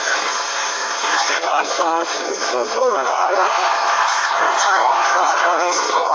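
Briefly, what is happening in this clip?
Men's voices talking back and forth, heard through a police body camera's thin, band-limited audio.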